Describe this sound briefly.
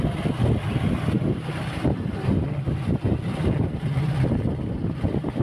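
Motorcycle engine running steadily while riding along a road, heard with wind buffeting the microphone.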